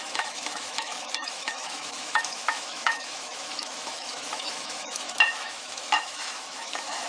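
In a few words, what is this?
frying pan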